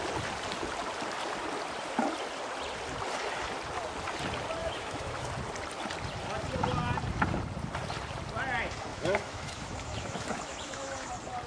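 River water rushing and rippling steadily around a bamboo raft being poled through a shallow current, with faint voices in the background.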